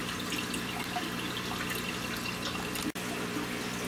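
Aquarium filter water trickling and dripping over a steady low hum, with a brief dropout about three seconds in.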